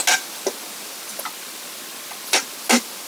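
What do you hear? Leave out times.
Light clicks and knocks from a long spirit level being handled and set against a wooden door jamb.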